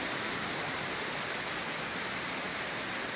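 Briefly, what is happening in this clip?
Waterfall and a rocky mountain stream rushing, a loud, steady roar of falling and tumbling water close by.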